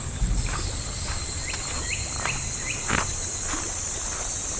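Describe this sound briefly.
Cicadas droning steadily in the trees.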